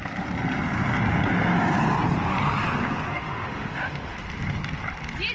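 A vehicle passing close by on the road, its engine and tyre noise swelling to a peak about two seconds in and then fading away.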